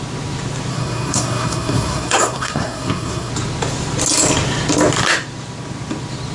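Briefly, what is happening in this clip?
Scattered light clicks and taps of steel tweezers and fingertips on a Kodak Retina IIIc camera's metal body as its leatherette covering is pressed down. There are about eight small clicks.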